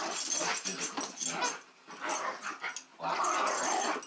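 Two dogs play-fighting, growling in irregular bursts with short pauses between them.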